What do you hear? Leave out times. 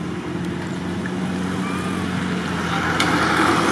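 A motor vehicle's engine running steadily and growing louder.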